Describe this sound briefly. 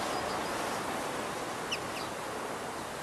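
Outdoor city-park ambience.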